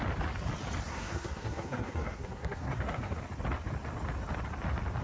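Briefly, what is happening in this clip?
Wind buffeting the microphone of a camera moving at cycling speed, a loud gusty rumble, with road noise beneath.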